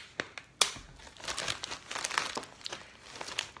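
Thin plastic being handled, crinkling and crackling: a few sharp clicks in the first second, then a denser rustle in the middle and a few more clicks near the end.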